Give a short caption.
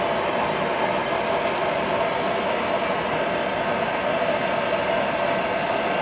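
Handheld gas torch burning with a steady, unbroken hiss as its flame heats the copper refrigerant pipe joints on an air-conditioner compressor for brazing.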